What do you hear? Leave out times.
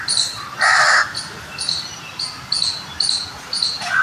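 Crow cawing.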